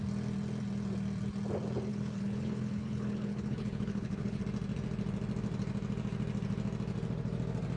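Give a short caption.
Suzuki GSX-R1000 race bike's inline-four engine idling steadily.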